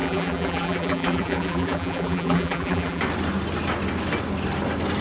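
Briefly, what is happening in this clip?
A tractor engine running steadily.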